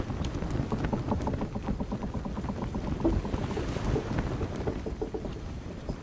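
Boat underway on open water, with water splashing and slapping against the hull in quick irregular knocks over a low rumble.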